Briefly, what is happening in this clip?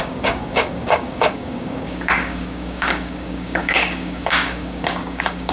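Kitchen knife chopping on a cutting board.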